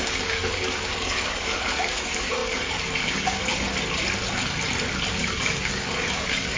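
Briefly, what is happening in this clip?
A steady hiss with a faint steady hum under it, unchanged throughout and with no distinct knocks or clicks.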